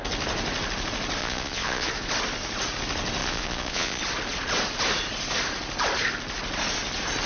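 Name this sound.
machine gun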